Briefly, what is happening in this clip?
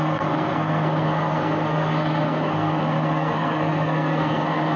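A heavy diesel engine idles steadily with a low, even hum, from the recovery low-loader's tractor unit.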